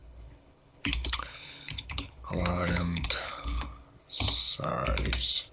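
Typing on a computer keyboard: keys clicking in short bursts with pauses between them.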